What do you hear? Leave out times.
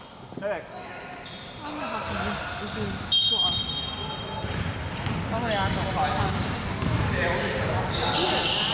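A basketball bouncing on a hardwood gym floor among players' voices, all echoing in a large sports hall.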